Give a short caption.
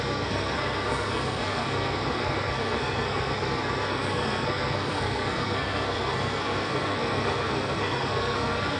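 Wood lathe motor humming steadily.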